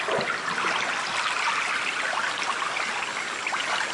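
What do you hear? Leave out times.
Small waves lapping on a lake's sandy, pebbly shore: a faint, soft trickling with many small irregular splashes.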